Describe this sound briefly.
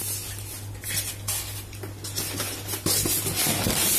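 Handling noise as a plastic-bodied sewing machine is lifted out of its box: stiff polystyrene packing scraping and rubbing against the casing, with several knocks of plastic on plastic.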